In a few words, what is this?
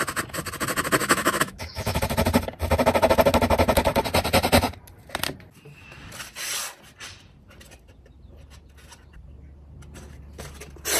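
file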